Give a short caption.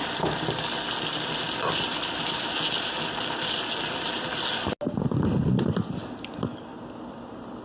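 Pinakbet of vegetables and pork sizzling in a metal pan and stirred with a wooden spatula, with a few scrapes and knocks against the pan.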